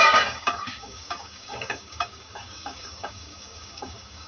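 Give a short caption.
Wooden spatula stirring and scraping chopped tomatoes and onions around a nonstick kadai, over a steady low sizzle of frying.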